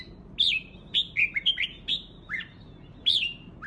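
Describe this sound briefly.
Red-whiskered bulbuls singing against each other, quick short bright whistled phrases following one another almost without pause.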